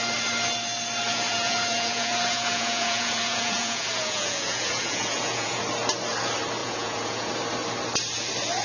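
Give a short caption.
Busellato Jet Optima S2 CNC machining centre working a wooden panel: steady machine noise with the whine of the spindle and dust extraction.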